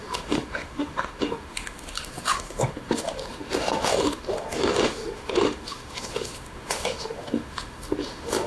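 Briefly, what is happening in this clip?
Close-miked chewing of crispy fried chicken: irregular crunches and mouth clicks.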